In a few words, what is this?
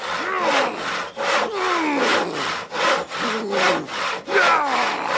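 saw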